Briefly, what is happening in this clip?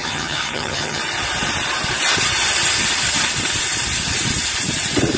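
Oxy-fuel gas cutting torch hissing steadily as it cuts a steel plate.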